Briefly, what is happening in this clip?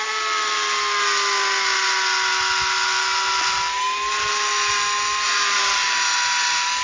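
A small bench-mounted rotary tool whines steadily while its upright bit grinds the edge of a carbon fiber plate, with a grinding hiss over the motor. The whine dips in pitch several times.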